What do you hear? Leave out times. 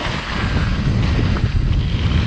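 Wind buffeting the handlebar-mounted action camera as a Trek Fuel EX full-suspension mountain bike rolls quickly down dirt singletrack, with the tyres running on hardpack and faint knocks from the bike over bumps.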